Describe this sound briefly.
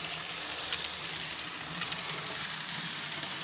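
N-scale model of a class 614 diesel railcar running along the track.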